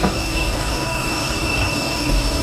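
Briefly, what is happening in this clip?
CNC vertical mill's spindle spinning up as the program starts.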